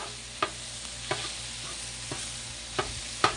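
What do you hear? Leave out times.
Raw ground beef sizzling on a hot Blackstone steel griddle top while a metal spatula chops it up, clacking and scraping against the steel.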